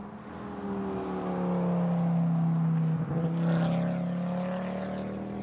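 Ford Focus ST's turbocharged 2.5-litre five-cylinder engine pulling hard as the car drives past and away. It grows louder, breaks briefly about three seconds in, then fades.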